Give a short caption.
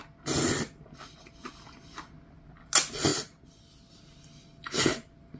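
A man slurping spicy bibim-guksu noodles.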